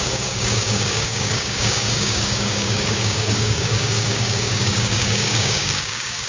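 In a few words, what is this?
frying food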